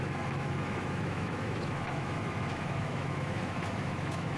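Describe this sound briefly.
Tractor engine running steadily under load, heard from inside the cab as an even low drone, with a few faint clicks scattered through it.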